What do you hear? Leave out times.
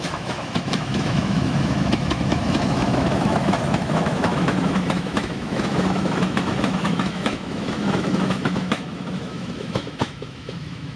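Steam locomotive hauling passenger carriages approaches and passes close by, its wheels clicking over the rail joints.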